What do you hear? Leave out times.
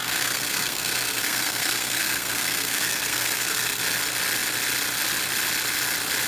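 Royal sewing machine stitching fast and steadily during free-motion machine embroidery of hooped cotton cloth.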